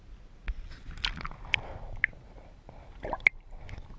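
Water sloshing and dripping right against the microphone, with sharp clicks and several short, high, bubbly plinks.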